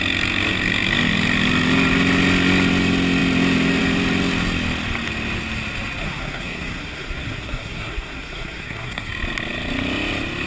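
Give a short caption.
ATV (quad bike) engine running while riding, picked up close by a camera mounted on the machine, its pitch climbing and easing off several times as the throttle is opened and closed.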